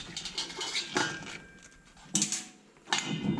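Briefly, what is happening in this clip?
Stainless steel Surge milking machine parts clanking and knocking against each other and a steel sink as they are handled and set in to soak, with many sharp knocks spread through.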